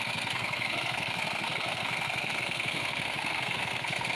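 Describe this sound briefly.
Chinese-made GX160-type single-cylinder four-stroke petrol engine running after repair, with a fast, even firing beat.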